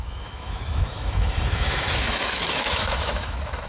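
Traxxas XO-1 RC car at full throttle on a speed run, its brushless electric motor whining higher as it accelerates. A loud rush of motor and tyre noise peaks about halfway through as the car passes at about 90 mph, then fades. Low wind rumble on the microphone.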